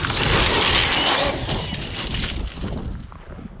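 Traxxas Sledge RC monster truck running on gravel: a loud hiss of tyres and spraying stones with its brushless motor whirring, fading after about two and a half seconds. A low wind rumble on the microphone sits underneath.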